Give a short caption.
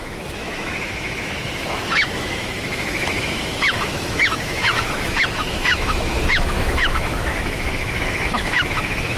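Great crested grebe chicks peeping: many short, high, downward-sweeping calls coming irregularly over a steady high piping. These are the chicks' begging calls while they are being fed.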